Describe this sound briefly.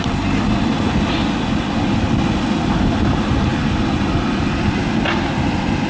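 JCB backhoe loader's diesel engine running steadily under load while the backhoe arm digs, with a few short sharp clicks.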